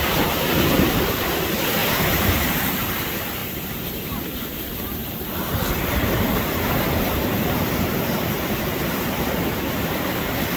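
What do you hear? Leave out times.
Ocean surf breaking and washing up the beach, a steady rush that swells and eases as the waves come in.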